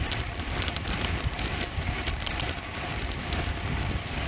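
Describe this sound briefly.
Ride noise from a bicycle climbing a road: a steady low rumble of wind on the microphone and tyre noise.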